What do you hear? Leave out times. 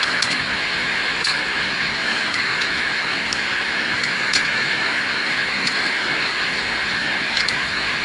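Climbing hardware clinking: scattered sharp metallic clicks of carabiners and quickdraws knocking together on a climber's harness as the climber moves up the rock, over a steady hiss.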